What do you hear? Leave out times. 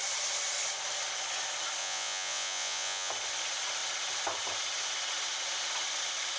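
Sawmill band saw ripping lengthwise through a long wooden plank, a loud steady sawing noise throughout.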